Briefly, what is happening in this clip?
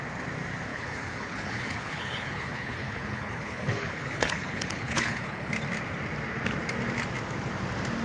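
Busy street traffic: car and motorcycle engines running.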